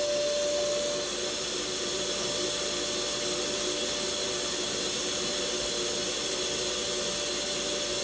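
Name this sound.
vacuum cleaner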